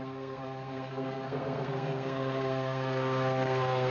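Vintage Kyosho Marine Streamliner RC model speedboat running at speed with a steady hum from its motor, growing louder as it comes in and passes close about four seconds in, with a rushing hiss of water off the hull rising along with it.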